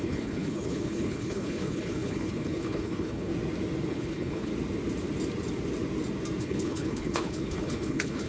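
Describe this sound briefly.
A steady, machine-like low drone with a few faint clicks scattered through it.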